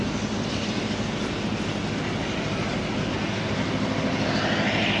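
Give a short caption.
Railway train running, a steady heavy noise that slowly eases off.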